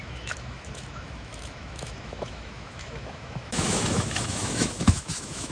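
A small dog gnawing a chew stick, with faint soft clicks of its teeth. About four seconds in, louder rustling and soft thumps as a thick fabric-covered camping mattress is rolled up by hand.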